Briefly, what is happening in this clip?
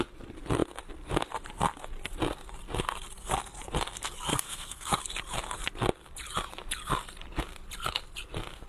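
Crushed ice being bitten and chewed in a continuous run of crisp crunches, heard very close up on a clip-on microphone.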